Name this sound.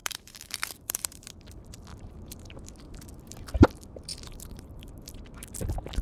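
crackling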